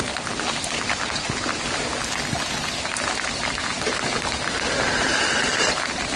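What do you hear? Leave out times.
Rain falling, with many individual drops ticking sharply on nearby surfaces over a steady hiss.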